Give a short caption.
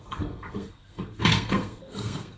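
Painted galvanized-steel HVAC wall bracket being handled: its cross bar slides and scrapes through the arms with irregular knocks and rubs.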